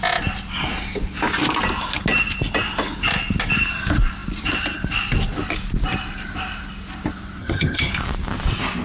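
Scattered light clicks, taps and knocks of hands and small metal parts being handled, with a faint steady hum underneath.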